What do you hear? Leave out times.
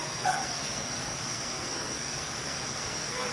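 Insects chirring in a steady, high-pitched, evenly pulsing drone, over a low steady hum.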